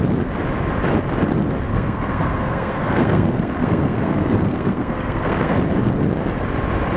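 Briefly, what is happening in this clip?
Steady wind rush over the microphone of a Quanum Observer FPV plane gliding with its motor throttled off. Faint thin whistles that drift a little in pitch come and go over the rush, with a few short knocks.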